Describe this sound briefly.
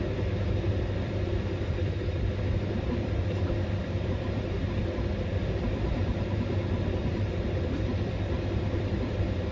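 Creality Ender 3 V2 3D printer printing at high speed under Klipper: its stepper motors and cooling fans run steadily, with quick small fluctuations as the print head darts about.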